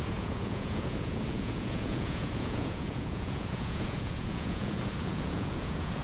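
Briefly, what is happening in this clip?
Steady wind rush and road noise of a car travelling at freeway speed, picked up by a camera mounted on the outside of the hood: a dense low rumble with a thinner hiss above it and no changes.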